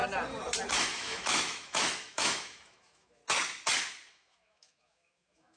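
Handgun shots fired in rapid strings on a practical shooting stage: four shots about half a second apart, then a pause of about a second and two more in quick succession, each trailing off in a short echo.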